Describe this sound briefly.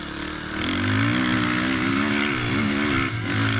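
Race quad's engine revving up and dropping back again and again as it is ridden hard, heard from on board the machine.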